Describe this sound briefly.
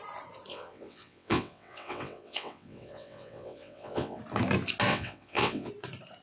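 Irregular small clicks and taps of forks against plates as people eat.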